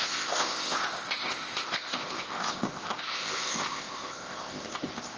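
Ice hockey rink sound: skates scraping and carving the ice and sticks clacking on ice and puck, with many sharp clicks throughout. A loud bang at the very start, from play hitting the boards and glass.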